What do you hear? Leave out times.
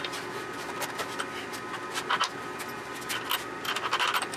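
Small metal clicks and clinks as a steel washer and nut are fitted by hand onto a bolt end. The clicks are scattered.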